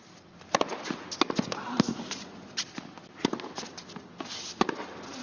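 Tennis rally on an indoor hard court: sharp racket-on-ball strikes roughly every second and a half, the first about half a second in as the serve is hit, with smaller ball bounces and footfalls between them over a low murmur from the crowd.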